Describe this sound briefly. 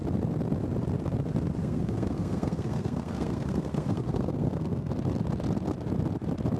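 Wind buffeting the microphone of a moving car, over the steady noise of the car running along the road.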